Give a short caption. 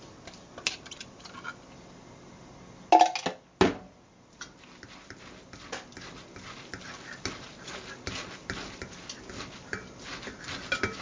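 Kitchen food-preparation handling.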